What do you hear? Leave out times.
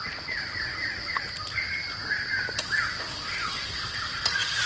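Chili, aromatics and octopus stir-frying in oil in a steel wok: a metal ladle scrapes and clinks against the wok while the food sizzles.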